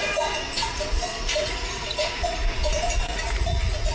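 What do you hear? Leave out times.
Livestock bells clinking irregularly, a small ringing tone repeating on and off.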